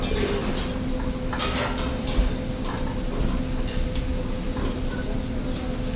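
Cooking utensils clinking and scraping against pots and pans in scattered short strokes, over a steady low hum.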